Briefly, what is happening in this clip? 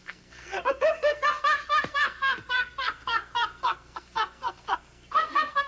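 A man's hearty belly laughter: long, rapid runs of 'ha-ha' in about four bouts.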